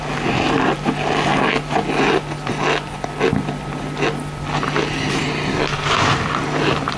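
Dry cornstarch being bitten and chewed by the handful: faint, irregular crunching and crackling, with soft scraping as the powder is scooped from the plate.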